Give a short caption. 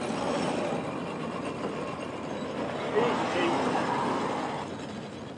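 Steady rushing of wind and sea on a sailing ship's deck while lines are hauled.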